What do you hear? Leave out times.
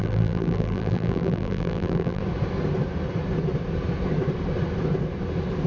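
Empty oil tank cars of a freight train rolling past at a steady speed: a continuous rumble with the clatter of steel wheels on the rails.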